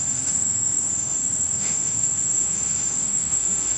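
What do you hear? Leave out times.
Insects droning in the forest: one steady, unbroken high-pitched buzz over a low steady rumble.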